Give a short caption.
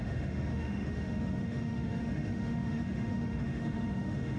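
Cabin noise of a Boeing 737-800 climbing out after takeoff: a steady low roar of rushing air and its two CFM56-7B turbofans, with several steady engine tones humming above it.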